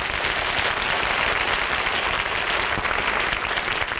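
A studio audience applauding, cutting in abruptly and holding steady as a dense crackle of clapping.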